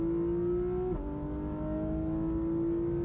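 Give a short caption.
Porsche 911 GT3 RS's 4.0-litre naturally aspirated flat-six, heard from inside the cabin, accelerating hard. The pitch climbs and drops sharply at each upshift of the seven-speed PDK gearbox.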